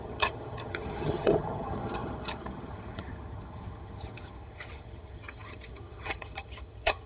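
A Volkswagen Golf Mk3 distributor cap being unclipped and handled: a scatter of sharp small clicks and knocks, with the loudest a little under one and a half seconds in and another near the end.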